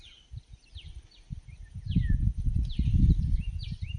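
Low rumble of wind on the microphone, heavier from about two seconds in, with a bird repeating short falling calls over it.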